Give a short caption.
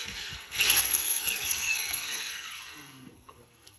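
Power drill with a mixing paddle churning a bucket of grey mortar.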